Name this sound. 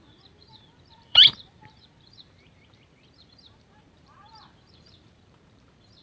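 parakeet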